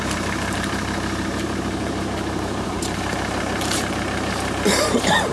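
A vehicle engine idling steadily, with a short voice-like call about four and a half seconds in.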